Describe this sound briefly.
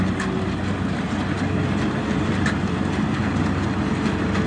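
Tracked rice combine harvester running steadily as it cuts and threshes rice, its diesel engine holding an even hum under the clatter of the cutting and threshing machinery.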